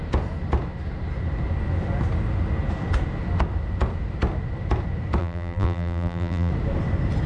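A cleaver chopping meat on a chopping block: repeated sharp chops, about two a second, pausing for a couple of seconds after the first few, over a steady low rumble.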